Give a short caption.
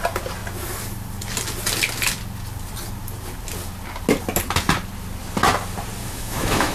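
Irregular clicks and knocks of toys and boxes being handled and set down while someone rummages through a storage box.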